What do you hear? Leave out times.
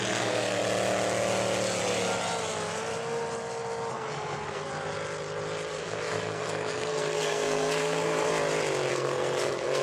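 Supercharged displacement race boat engines running at high revs as the boats race past.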